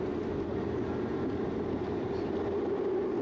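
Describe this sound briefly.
Cabin noise of a Eurolot turboprop airliner rolling along the runway on its landing roll: a steady, loud engine and propeller drone heard through the fuselage.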